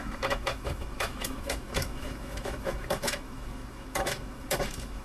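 Irregular sharp clicks and clacks from an Amiga 2000 keyboard being handled, its keys and plastic case knocking.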